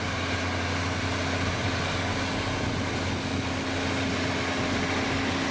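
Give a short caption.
John Deere four-wheel-drive tractor's diesel engine running steadily under load as it pulls a Balzer liquid manure tanker with soil injectors, growing steadily louder as it draws near.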